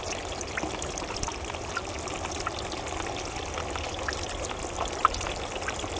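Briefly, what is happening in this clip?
Small streams of water trickling down mossy rocks, a steady splashing trickle dotted with many little drips.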